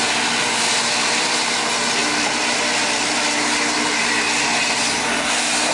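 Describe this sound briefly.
Volvo EC210D crawler excavator's diesel engine running steadily under digging load, with the bucket crunching and snapping roots and brush in the soil.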